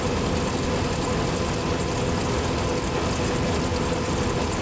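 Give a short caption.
John Deere combine harvesting corn, heard from its corn head: steady machine noise with a held hum.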